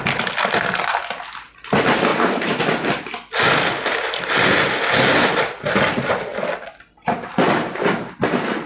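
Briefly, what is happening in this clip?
Plastic-wrapped packages and wrappers rustling and crinkling in irregular bursts as items are handled and packed into a suitcase.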